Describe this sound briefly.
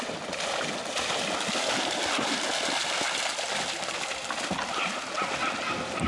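Appenzeller Sennenhund splashing as it runs through a shallow river, over the steady rush of flowing water.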